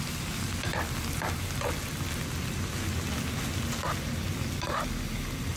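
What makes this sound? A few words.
frying food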